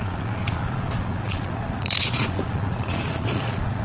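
Biting into and chewing a piece of crispy battered fried food, with a few crunches. The loudest crunch comes a little after two seconds in.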